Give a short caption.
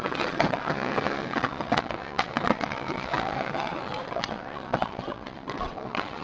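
Skateboard wheels rolling on concrete, with repeated sharp clacks and knocks of the board against the ground.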